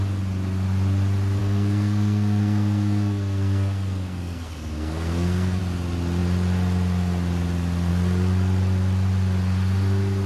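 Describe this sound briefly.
Off-road vehicle's engine running at steady revs.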